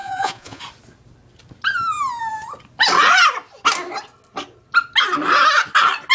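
Yorkshire terrier crying in distress: two long high-pitched whines that fall in pitch, then rougher yelping cries, breaking into a quick run of short yaps near the end.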